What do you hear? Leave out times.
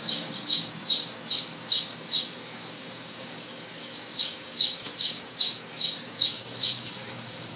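Recorded birdsong from a cat-entertainment video playing on a TV.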